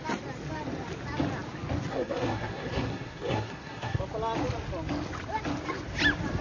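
Children's voices chattering and calling out as they play in the water, over a low rumble of wind on the microphone.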